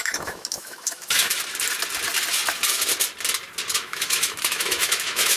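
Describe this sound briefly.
Aluminium foil crinkling and rustling as it is pressed into a stainless steel pot, mixed with clinks and clatters of metal cookware and a wire grill rack being handled.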